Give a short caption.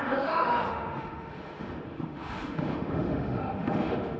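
Soft tennis rally.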